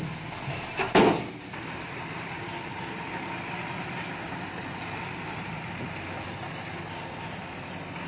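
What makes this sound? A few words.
diesel engine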